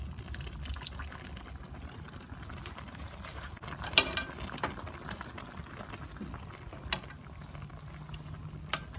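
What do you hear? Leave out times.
Chicken drumsticks simmering in sauce in an electric skillet, a low steady bubbling, with scattered clicks and knocks of wooden chopsticks against the pan as the pieces are turned.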